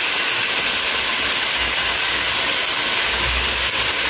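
Small pieces of turkey frying in butter in a pan: a steady sizzle, with a light tick or two near the end.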